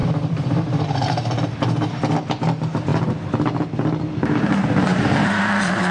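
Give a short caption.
Subaru Impreza WRX STi rally car's turbocharged flat-four engine running at low revs.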